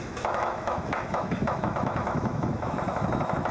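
Lion dance percussion: a big drum beaten continuously under rapid, repeated cymbal crashes, loud throughout.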